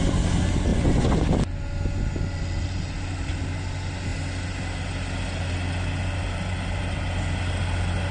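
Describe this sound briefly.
Caterpillar 140M motor grader's diesel engine running steadily as it works a rocky road.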